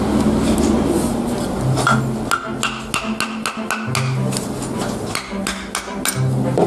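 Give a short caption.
A small hammer tapping a wooden Japanese kanna plane to loosen its blade for disassembly.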